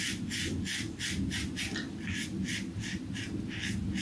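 RazoRock Wunderbar slant safety razor strokes cutting through short stubble: faint, crisp scraping in a steady rhythm of about three short strokes a second, with a brief pause about two seconds in. This is the second pass, where the shorter, stiffer stubble meeting the blade edge makes the razor sound noticeably more ringing.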